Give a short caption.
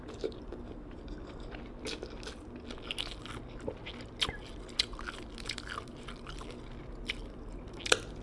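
A person eating rice and fish by hand: chewing and mouth sounds with frequent short, sharp clicks.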